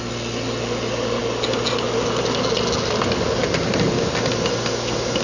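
Steady mechanical hum of a 1-inch scale diesel-style model locomotive running along the track with a rider car, with a few light clicks in the middle.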